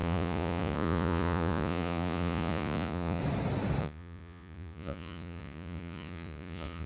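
Loud, steady rush of a fast mountain stream, which cuts off about three and a half seconds in. After it comes quieter background with a sharp knock of a cleaver on a wooden board, and a few small knife clicks near the end.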